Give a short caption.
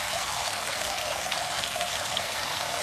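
Hot spring water welling up and splashing steadily over a round fountain spout into an open-air bath.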